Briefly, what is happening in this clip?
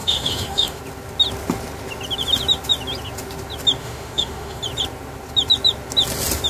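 A brood of baby chicks peeping.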